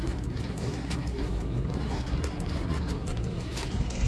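Baitcasting reel being cranked on a lure retrieve: a steady low whir with faint fine ticking.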